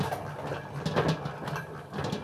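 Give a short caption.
Bakery dough mixer running: a steady motor hum with irregular knocks as its hook kneads dough around the stainless-steel bowl.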